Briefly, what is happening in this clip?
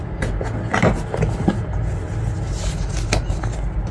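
Packaging and parts being handled during an unboxing: scattered light clicks and rustles.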